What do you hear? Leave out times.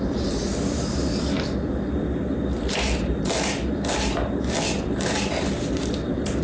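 Kitchen knife chopping celery stalks and leaves on a wooden cutting board.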